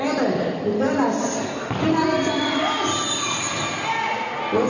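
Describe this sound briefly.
Players and spectators shouting and calling out in a large, echoing gymnasium, with sharp slaps and thuds of a volleyball being struck at intervals during a rally.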